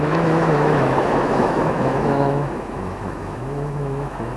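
An engine running, its hum shifting in pitch a few times, dropping away about two and a half seconds in and coming back briefly near the end.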